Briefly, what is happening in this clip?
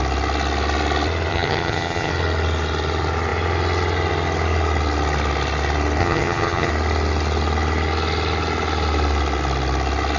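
Belarus tractor's diesel engine running hard and steady under a heavy load, hauling an overloaded sugarcane trailer and smoking black.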